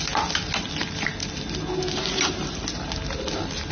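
Silicone spatula stirring thick wheat-flour and semolina batter in a plastic bowl: faint soft squelching with scattered light clicks.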